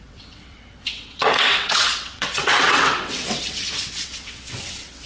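Hands rubbing briskly together as hand cream is worked in: a run of loud, noisy swishing strokes starting about half a second in, easing off toward the end.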